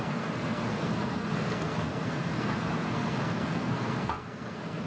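Loud, steady background din with a heavy low rumble, easing off about four seconds in.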